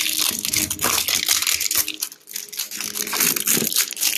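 Clear plastic wrap being peeled and crinkled off an L.O.L. Surprise toy ball by hand: irregular crackling and rustling with many small snaps.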